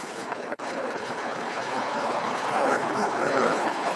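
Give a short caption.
Steady outdoor background of traffic noise with indistinct voices, slowly growing louder.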